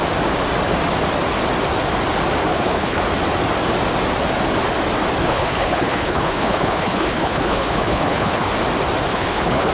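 Steady rushing of a river running over rapids, an even wash of water noise with no change.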